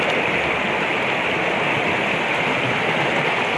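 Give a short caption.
Shallow stream running fast over rocks, a steady rushing of water.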